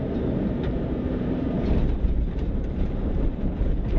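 Rally car driving at speed on a gravel road, heard from inside the cabin: a loud, steady rumble of engine, tyres and stones, with a few short knocks from the chassis.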